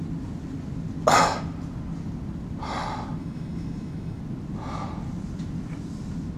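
A man gasping for breath: three short, ragged gasps about two seconds apart, the first the loudest, over a steady low hum.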